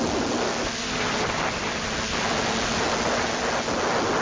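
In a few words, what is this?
drone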